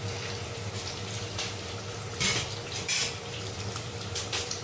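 A few sharp clinks of tea things, metal against ceramic, the two loudest about two and a half and three seconds in, over a steady low hum.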